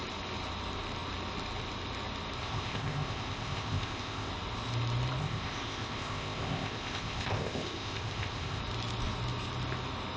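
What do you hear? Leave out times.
Vegetables and sauce sizzling steadily in a wok, with a few sharp clicks of the spatula striking the pan.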